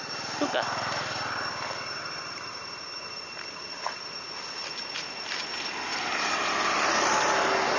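A vehicle passing by on the road, its noise slowly swelling to a peak about seven seconds in and then fading.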